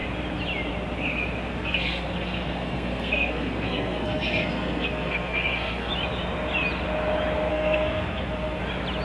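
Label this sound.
heron chicks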